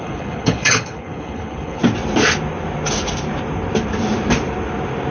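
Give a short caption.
Metal spoon clinking and tapping against plastic and ceramic bowls while sticky emulsifier paste is scraped off it into a cake batter bowl: a handful of short, sharp knocks.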